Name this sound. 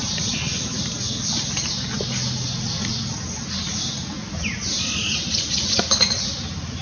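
bird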